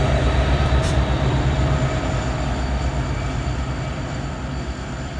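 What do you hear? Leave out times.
Loaded coal hopper wagons rolling past with a loud low rumble and thin, steady high wheel squeals.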